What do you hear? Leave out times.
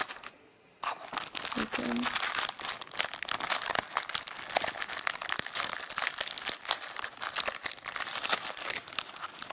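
Paper packaging of a small cardboard gift box being handled and opened by hand: near-continuous crinkling and rustling with clicks.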